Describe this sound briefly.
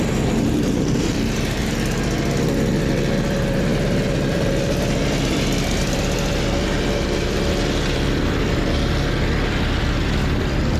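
An engine running steadily, with a steady rushing noise over it.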